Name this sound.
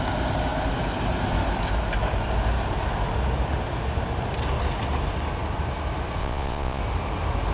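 siren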